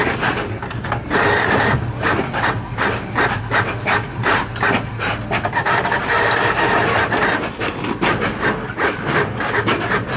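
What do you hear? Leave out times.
Epson WorkForce WF-5620 inkjet printer printing, its printhead carriage running back and forth across the page in repeated passes with a steady whir and dense clicking as the paper feeds through.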